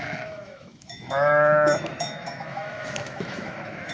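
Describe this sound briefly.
A flock of sheep bleating, many calls overlapping one another without a break.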